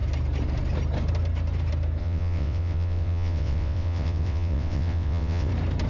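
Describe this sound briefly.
Side-by-side UTV's engine running at a steady low drone while it drives along a rough dirt trail, with scattered light clicks and rattles over it.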